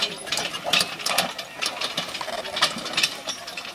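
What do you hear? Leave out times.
A wooden farm wagon drawn by a pair of horses rattles and clatters with knocks of harness and running gear, growing fainter as it pulls away.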